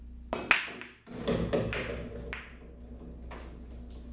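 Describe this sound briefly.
Pool break shot.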